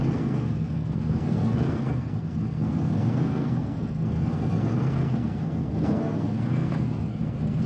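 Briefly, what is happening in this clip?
Supercharged car engine idling loudly with a lumpy, hunting rhythm.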